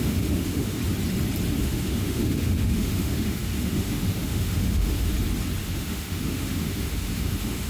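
Thunder rolling in a long low rumble that swells about three and five seconds in and eases off a little toward the end, over steady rain.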